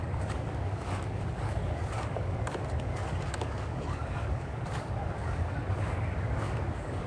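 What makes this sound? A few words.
footsteps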